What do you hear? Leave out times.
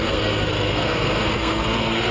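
Ducati 1198S's L-twin engine running hard on track, heard close from a fairing-mounted camera, its note rising and falling again and again with the throttle, over steady wind rush.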